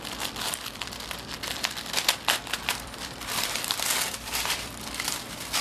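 Paper packaging crinkling and rustling as tape is pulled off and a box is opened by hand: a steady run of irregular crackles with sharper snaps now and then.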